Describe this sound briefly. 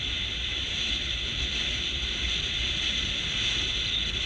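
Motorcycle running along the road, heard through a camera mounted on the bike.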